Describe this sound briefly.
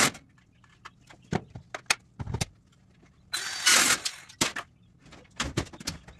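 Construction handling noise from metal roofing panels, lumber and tools.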